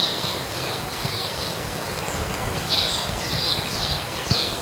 ambient chicharras crickets fire-crackers pines field-recording ambience ambient mediterranean summer nature ambiance birds wind windy trees field-recording countryside mediterranean road
Sound hunter from Valencia, Spain